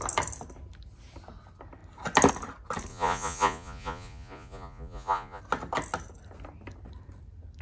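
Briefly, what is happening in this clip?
A cat pawing at a ball trapped inside a small cardboard box toy, with irregular rattling clicks and knocks of the ball against the cardboard.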